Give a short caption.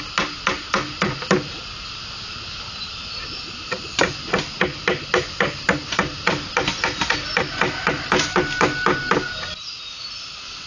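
Hammer driving nails into split-bamboo slats: a quick run of blows, a short pause.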